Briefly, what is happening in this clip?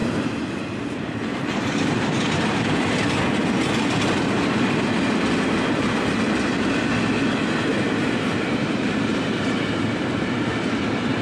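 Double-stack intermodal freight train rolling past at speed: a steady rumble and clatter of well-car wheels on the rails.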